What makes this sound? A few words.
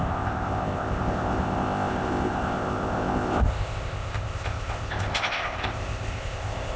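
excavator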